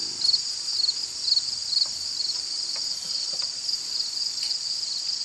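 Crickets chirping: a steady high insect chorus with chirps repeating a few times a second, and a few faint clicks.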